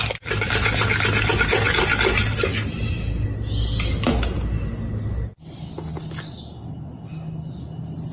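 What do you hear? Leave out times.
A wire balloon whisk beating eggs and sugar in a mixing bowl, with fast steady clicks and scrapes of the wires against the bowl through the liquid, as the mix is beaten until the sugar dissolves.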